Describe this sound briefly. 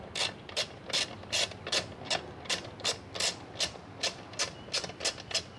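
Hand ratchet wrench clicking as it backs out a screw on a lawn mower engine's top cover.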